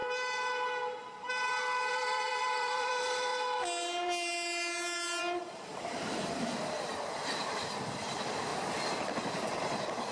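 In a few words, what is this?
train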